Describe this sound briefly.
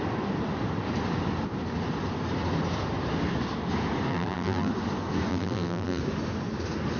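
Freight cars of a manifest train rolling past: a steady loud rumble of steel wheels on rail, with repeated clicks and clanks as the wheels pass over rail joints and a faint steady whine underneath.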